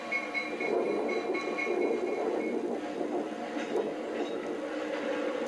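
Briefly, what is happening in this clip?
Fairbanks-Morse H-12-44 diesel switcher, with its opposed-piston engine, running as it approaches with a train and draws close.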